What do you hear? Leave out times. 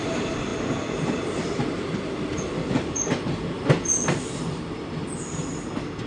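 ICF passenger coach wheels running slowly on the rails as the train brakes for a station halt, with a few sharp clicks over rail joints.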